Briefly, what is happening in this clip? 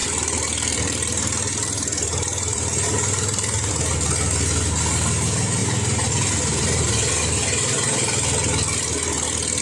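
Massey Ferguson 7250 DI tractor's three-cylinder diesel engine running at a steady speed with its silencer removed, so the exhaust is loud and open as the tractor drives along slowly.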